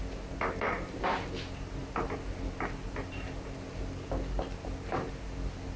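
Hands patting and pressing oiled dough logs on a metal baking tray: a string of irregular soft slaps and knocks, the loudest about half a second in, over a faint steady hum.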